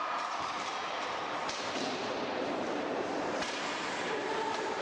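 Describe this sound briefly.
Youth ice hockey game heard in the rink: a steady din of play and spectators' voices.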